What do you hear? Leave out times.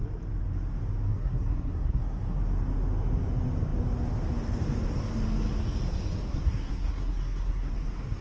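Wind rushing over the microphone of a camera on a moving bicycle, a heavy steady low rush, with a higher hiss of tyres on wet pavement that swells and fades a few times.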